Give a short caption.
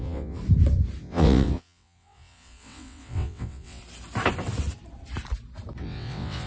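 Knocks and handling noise.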